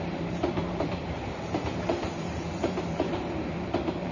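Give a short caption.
Sotetsu 8000 series electric commuter train passing at speed. Its wheels click rapidly over the rail joints over a steady low hum.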